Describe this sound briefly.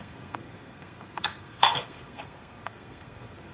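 Scattered light metallic clicks and taps of hands handling a brass disc and an aluminium casting in a milling machine vice, at uneven intervals.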